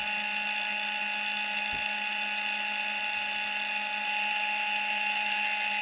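Metal lathe spinning a small brass rod while a cutting tool turns it down, giving a steady, unchanging whine.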